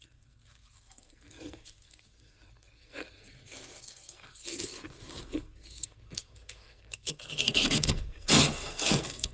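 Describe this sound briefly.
Fingers digging into packed humidifier-grown freezer frost, scraping and crunching as chunks break loose.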